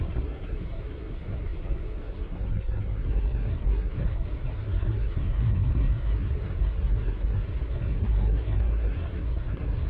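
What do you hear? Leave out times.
Moving passenger train heard from inside the coach: a steady low rumble of wheels and running gear on the track.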